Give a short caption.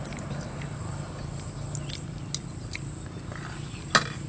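Close-up eating sounds: chewing on stir-fried eel with rice, with scattered sharp clicks and crunches over a low steady hum.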